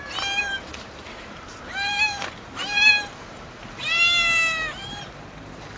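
Stray cat meowing repeatedly, about five meows, one of them longer and lower about four seconds in: hungry cats asking for food.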